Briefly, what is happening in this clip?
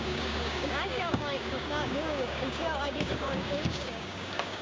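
A child talking, with the steady rush of river water and a low hum behind.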